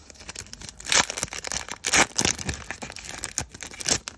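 Foil wrapper of a Topps Chrome trading-card pack crinkling and tearing as it is handled and opened, with sharp crackles about a second in, around two seconds and near four seconds.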